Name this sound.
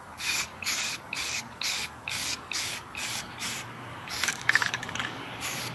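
spray can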